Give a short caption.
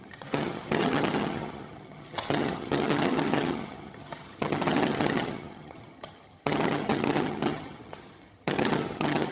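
Aerial fireworks display.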